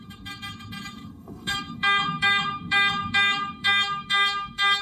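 Garrett AT Max metal detector with an NEL Tornado coil beeping at a coin waved in front of the coil, a repeated buzzy tone a little over twice a second. The beeps are faint at first and grow loud about one and a half seconds in as the detector picks up the coin.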